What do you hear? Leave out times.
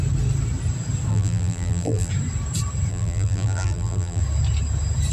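Steady low background rumble with a faint steady high whine, and a few small clicks and taps from a circuit board with a potentiometer being handled.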